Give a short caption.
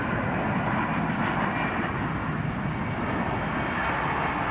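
McDonnell Douglas MD-11 three-engine jet landing, its engines a steady rumble on the approach and touchdown.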